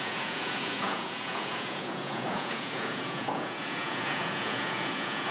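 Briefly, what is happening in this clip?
Sawmill machinery running: chain and belt lumber conveyors and processing machines make a continuous loud clattering din.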